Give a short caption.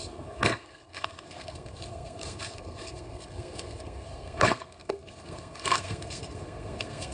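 Cold Steel Trail Boss axe, with a drop-forged carbon-steel head on a hickory handle and not yet sharpened, chopping into a log.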